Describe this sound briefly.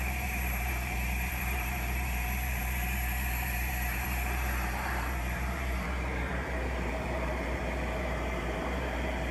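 Compact soil-vacuum excavation machine running steadily while its suction pipe draws soil out of a hole beside a tree: a loud, constant machine drone with rushing air.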